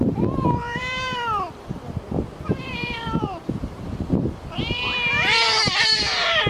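Two cats yowling at each other in a standoff, the drawn-out threat calls of cats about to fight. There are three long yowls that rise then fall in pitch; the last and loudest lasts about two and a half seconds, with two voices overlapping.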